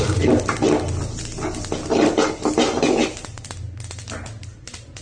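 A dog barking repeatedly in the background over the scraping of a spatula through black sesame seeds dry-roasting in an aluminium kadai. The barking stops about three seconds in, leaving quick sharp clicks as the roasting seeds pop.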